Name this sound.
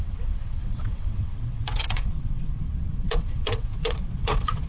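ice cubes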